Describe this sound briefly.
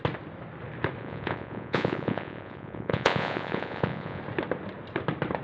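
Aerial fireworks display: a continuous barrage of shell bursts and crackling.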